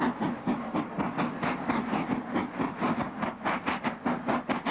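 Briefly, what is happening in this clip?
Somerset & Dorset Joint Railway 7F 2-8-0 steam locomotive No. 88 working a train, its exhaust beating in a rapid, even rhythm.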